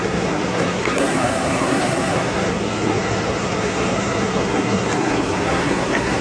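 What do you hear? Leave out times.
Steady rushing of a shallow mountain river flowing over rocks.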